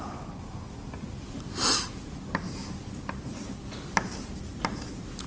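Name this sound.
chalk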